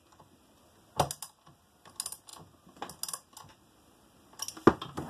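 Socket ratchet clicking in short bursts as a bolt is tightened, then, near the end, the mechanism of a Chinese hand-crank leather sewing machine clattering steadily as it is turned over by hand, spinning freely.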